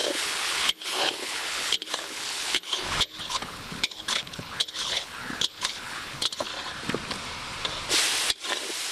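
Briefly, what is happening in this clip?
Chopped onions, chillies and tomatoes frying in mustard oil in a pan: a steady sizzle, broken by many short clicks and scrapes.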